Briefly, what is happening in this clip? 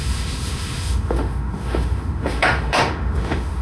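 Low steady room hum.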